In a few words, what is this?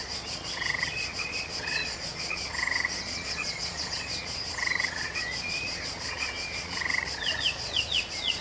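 frog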